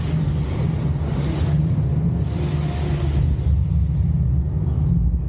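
Steady low rumble of a rapid river ride raft moving through the ride's water channel, with a rushing hiss of water that swells and fades a few times.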